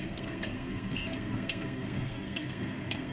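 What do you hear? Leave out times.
Long metal spatula scraping and knocking against an aluminium kadai while stirring whole spices in hot oil: a few sharp clicks and short high-pitched scrapes over a steady low hum.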